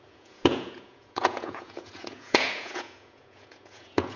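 Kitchen items being handled on a counter: several sharp knocks and clatters in four short groups, the loudest about two and a half seconds in, followed by a brief scraping rustle.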